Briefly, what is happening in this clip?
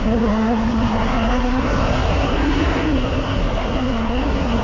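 Motorcycle engine pulling under throttle while riding.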